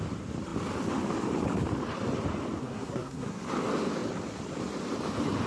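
Wind rushing over the camera microphone, mixed with the scrape of snowboards gliding over packed snow, rising and falling in loudness as they ride down the slope.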